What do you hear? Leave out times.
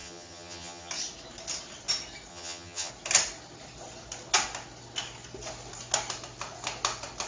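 Light metallic clinks and rattles, irregular and in clusters, from the steel tube frame of a folding rollaway bed being handled and fitted by hand.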